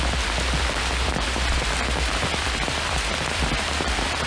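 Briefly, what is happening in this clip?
Rain shower falling around a kayak on the river.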